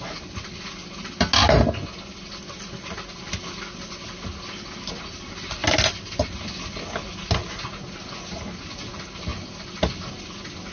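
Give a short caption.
Kitchen knife cutting a red onion on a wooden cutting board.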